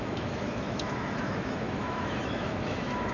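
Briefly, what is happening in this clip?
Steady outdoor background rush.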